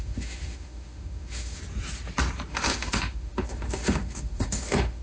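Hands handling items in a cardboard box: scattered light taps, clicks and rustles, a few of them closer together about halfway through.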